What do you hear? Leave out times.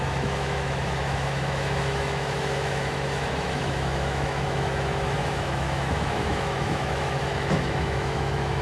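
Bobcat S220 skid-steer loader's diesel engine running as the machine drives and maneuvers.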